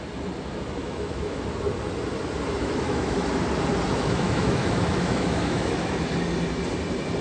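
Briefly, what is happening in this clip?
Passenger train hauled by an EP09 electric locomotive running along the platform.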